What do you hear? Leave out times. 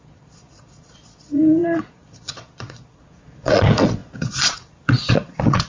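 Paper-crafting handling sounds: a handheld banner punch clacking through a strip of cardstock, with cardstock being shuffled and set down on a craft mat. These come as scattered clicks and taps with quiet gaps between them.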